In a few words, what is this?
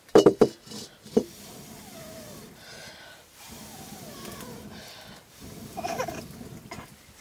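wok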